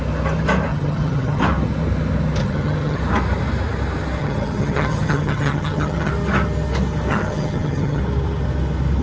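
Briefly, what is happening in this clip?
Hitachi ZX135US-6 excavator's diesel engine running steadily under hydraulic load while the machine swings its upper structure and works the boom and bucket.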